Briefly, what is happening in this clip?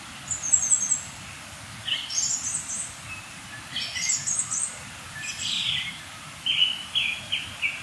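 Redpolls calling: dry, rapid rattling trills of repeated notes.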